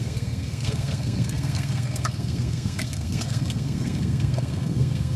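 Water sloshing and lightly splashing as people wade through a shallow canal and grope under the surface with their hands, over a steady low rumble.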